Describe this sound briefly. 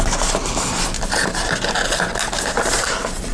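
Cardboard inner packaging of a tablet box being handled: flaps and compartment lids are folded and pressed shut, giving scattered light rustles, scrapes and taps of card on card.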